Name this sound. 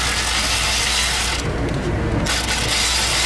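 ratchet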